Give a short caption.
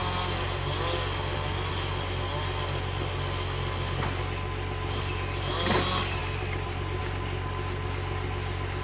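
A John Deere 540E skidder's diesel engine idles steadily, heard from inside the cab. Over it, a chainsaw runs in the distance, its pitch rising and falling as the tree is topped.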